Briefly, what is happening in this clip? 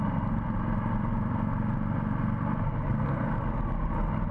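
Motorcycle engine running at a steady cruising pace, heard from on board the bike, with wind noise rumbling underneath.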